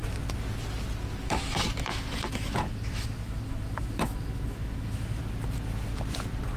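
A series of sharp knocks of hard objects: five in quick, uneven succession, then one more about a second and a half later.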